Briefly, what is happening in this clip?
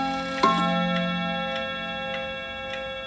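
1960s Hermle wall clock striking the hour on its gong rods.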